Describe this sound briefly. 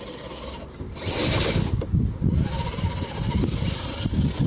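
A 1/10-scale FTX Outback Tundra RC crawler driving over loose gravel.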